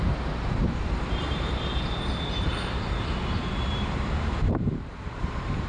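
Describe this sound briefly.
Twin ALCO diesel locomotives working hard under load as they approach, a steady distant rumble under heavy wind buffeting on the microphone.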